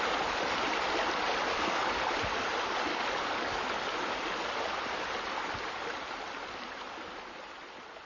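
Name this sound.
water spillway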